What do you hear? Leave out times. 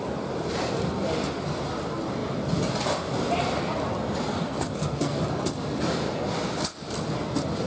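Sharp clacks and knocks of the ball and rods on a Bonzini foosball table during fast play, over a steady background of indistinct voices in a large hall.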